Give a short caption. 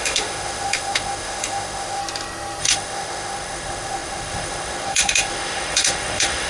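A metal spoon clicking against a glass bowl of mashed potatoes while spices are spooned in and stirred: a scattering of short, separate clicks.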